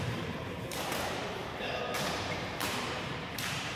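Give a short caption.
Badminton rally.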